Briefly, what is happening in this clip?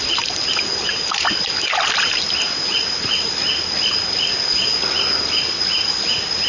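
Shallow stream water splashing and trickling as it is scooped up in cupped hands and poured over the face and legs, in irregular splashes.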